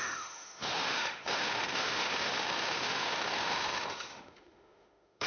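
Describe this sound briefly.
Hand socket ratchet clicking with scattered knocks as rusty 14 mm cross-brace bolts are broken loose.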